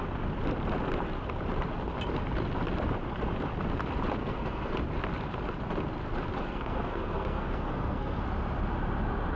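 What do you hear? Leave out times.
Steady rumble of a vehicle driving over a rough gravel road, with tyre and wind noise and occasional sharp knocks from the bumpy surface.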